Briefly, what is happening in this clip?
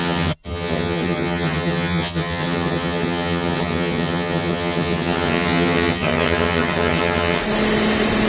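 Water-well drilling rig's engine running steadily while the drill rods are hoisted out of the borehole, with a high hiss that comes and goes.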